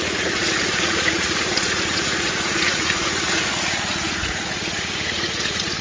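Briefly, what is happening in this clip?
Water pouring and splashing through a running Gold Fox gold trommel and its sluice, steady throughout, with a low machine hum under it.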